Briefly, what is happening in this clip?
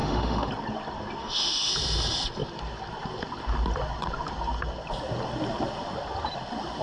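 Scuba diver breathing through a regulator underwater.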